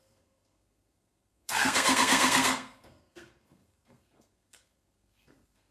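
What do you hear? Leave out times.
Four-cylinder engine being cranked in a series of short bursts.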